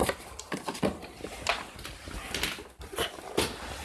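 Cardboard product boxes handled and set down on a wooden tabletop: a scattering of light knocks, taps and scrapes, several short ones spread irregularly.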